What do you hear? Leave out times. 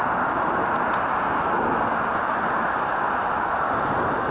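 Steady rushing noise of wind over the microphone and bicycle tyres on asphalt while riding along a city road.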